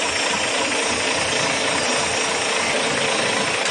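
Mitsubishi Fuso truck's diesel engine idling steadily, heard up close in the open engine bay.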